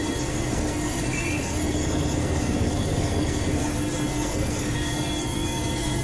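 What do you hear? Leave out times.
Helicopter engine and rotor running steadily in flight, heard from inside the cabin.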